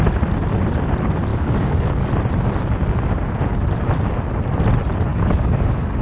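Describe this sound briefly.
Steady low rumble of wind and tyre noise from a car driving at speed on a highway, with wind buffeting the microphone.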